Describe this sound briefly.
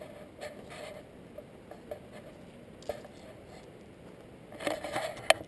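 Handling noise from a hand-held camera being moved and set down: scattered light clicks and short rustles.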